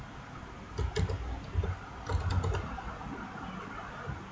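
A few scattered computer clicks with dull low knocks, from working a mouse and keyboard at a desk, in clusters about a second in, around two and a half seconds in, and at the end.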